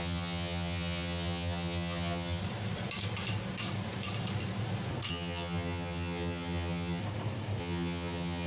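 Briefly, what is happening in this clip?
A scallop searing in oil on a steel teppanyaki griddle, sizzling steadily over a low hum.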